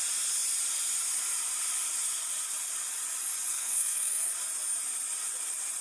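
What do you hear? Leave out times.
Turbine helicopter's engine running on the helipad.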